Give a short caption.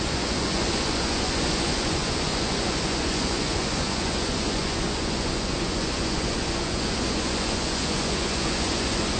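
Steady rushing of water churned in a moving ship's wake, mixed with wind, with a faint steady low hum underneath.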